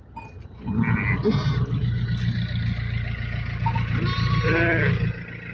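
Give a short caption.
Kangal sheep bleating.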